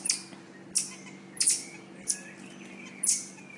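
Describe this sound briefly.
Marmosets calling.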